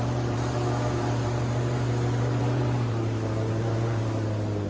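Airboat engine and propeller running steadily and loud, heard from on board; the pitch eases down about three seconds in and drops further near the end as the boat throttles back.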